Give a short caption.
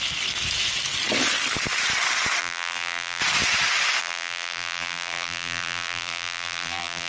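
Pumpkin chunks frying in hot oil in a metal karai, stirred with a spatula.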